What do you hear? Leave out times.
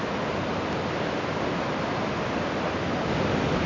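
Ocean surf breaking in a steady wash of white water.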